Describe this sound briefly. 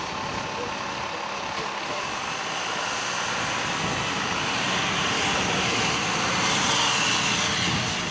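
Fire engine's diesel idling with a steady whine.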